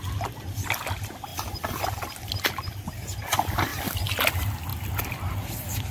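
Rubber boots wading through a flooded rice paddy: irregular sloshes and splashes of shallow water and mud with each step, over a steady low rumble.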